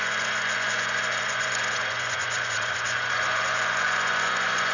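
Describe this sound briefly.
Honda CBR125R's single-cylinder four-stroke engine pulling steadily while riding.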